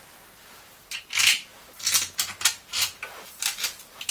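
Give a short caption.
Light metal clicks and clinks of hand tools and screws on an engine crankcase.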